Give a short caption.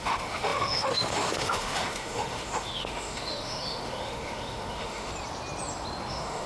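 Birds chirping throughout.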